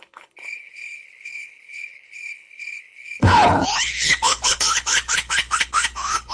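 Cricket chirping, about two chirps a second, then about halfway through a loud laugh takes over: quick, rhythmic ha-ha-ha over a low steady hum.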